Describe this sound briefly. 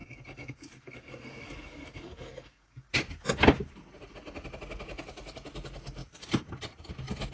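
Hand woodworking on old wooden boards: scattered knocks and scrapes of wood and tools.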